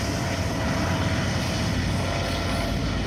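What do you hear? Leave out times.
Freight train of auto-rack cars rolling past close by.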